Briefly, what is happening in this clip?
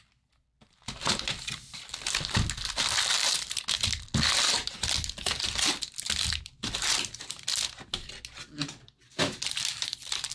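Wrappers crinkling and tearing as a sealed box of baseball cards is opened, ending with a foil card pack being torn open.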